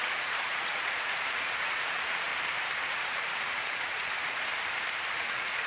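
Large audience applauding, a dense, steady clapping that holds at one level.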